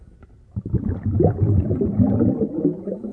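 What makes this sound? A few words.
wind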